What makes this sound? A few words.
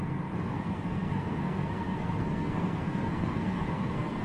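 car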